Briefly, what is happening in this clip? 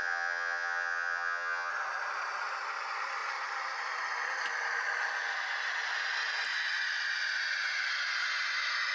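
SoundTraxx Tsunami sound decoder in an Intermountain model diesel locomotive playing its recorded diesel engine sound through the model's small speaker as it runs, with the equalizer set for extra bass. A steady engine drone with hiss and rattle.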